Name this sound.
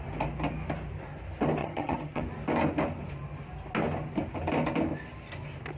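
steel utensils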